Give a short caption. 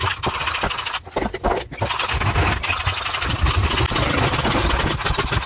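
A person handling tools and moving about in a garage: irregular clicks, clinks and knocks over rustling and shuffling.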